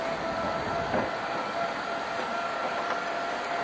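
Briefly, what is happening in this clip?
A Zephir shunting tractor moving an E.636 electric locomotive at walking pace, heard as a steady rolling and running noise. A thin whine in it rises slightly in pitch, and there are a few light clicks.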